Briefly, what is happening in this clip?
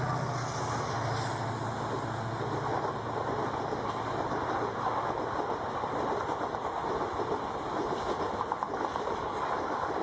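EMD WDP-4 diesel-electric locomotive passing at speed.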